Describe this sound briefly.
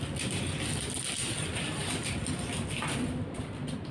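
Garlic bulbs being broken into cloves by hand in a plastic basket: irregular crackling of the papery skins and small clicks of cloves.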